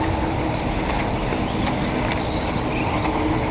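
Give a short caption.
Steady low rumble of wind on the microphone.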